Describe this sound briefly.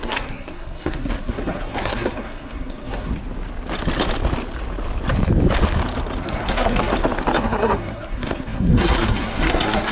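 Fast downhill ride over rough ground: wind buffeting the microphone in uneven gusts, with rattling and knocking from the bumps of the trail.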